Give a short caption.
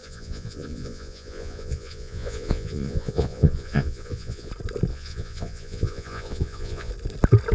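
Water gurgling and sloshing close to the microphone, with many short, dull knocks scattered through it and a faint steady whine.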